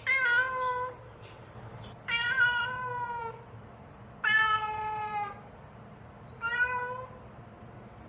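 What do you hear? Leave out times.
A mother cat meowing over and over, calling her kittens.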